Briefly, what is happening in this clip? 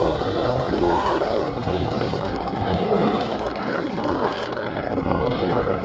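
Jet noise from a Eurofighter Typhoon's twin EJ200 turbofans at takeoff power as it rolls down the runway and climbs away.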